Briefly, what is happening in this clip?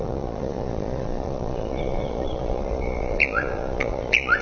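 Nightingale singing.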